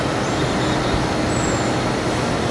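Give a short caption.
Steady low background hiss and hum of an outdoor scene.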